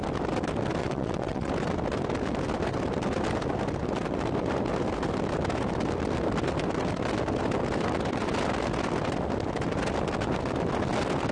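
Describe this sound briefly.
Steady wind rushing over the microphone of a motorboat running at speed, with the boat's motor and hull on the water under it.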